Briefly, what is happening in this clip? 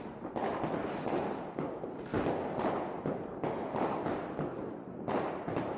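Many aerial fireworks going off overhead: a near-continuous run of bangs and crackling, with a few short whistles falling in pitch.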